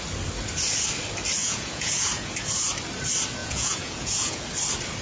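Marker pen drawing quick strokes on paper laid on a clipboard: about nine short scratchy swishes, roughly two a second.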